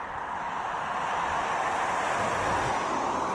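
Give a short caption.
Boeing 757 jet engines running as the airliner rolls slowly along the taxiway, a steady rushing hiss that swells and eases several times.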